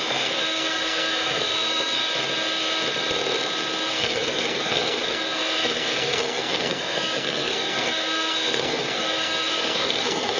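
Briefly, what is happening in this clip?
1980s Gorenje MGA M202 electric hand mixer running steadily, its twin beaters whipping cream in a plastic bowl, with a constant motor whine and the churning, slapping sound of the beaters.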